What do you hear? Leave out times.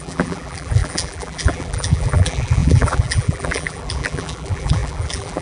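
Footsteps on a paved sidewalk while walking a small dog on a leash: irregular scuffs and light clicks over a low rumble.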